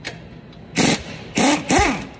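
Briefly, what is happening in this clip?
Impact wrench run in short bursts on the brake caliper bolts of a Dodge Ram 1500's front hub.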